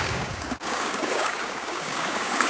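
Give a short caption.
Small waves washing on a sandy shore, with wind rumbling on the microphone.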